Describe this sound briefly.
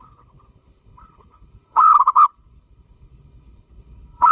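Zebra dove (perkutut) cooing.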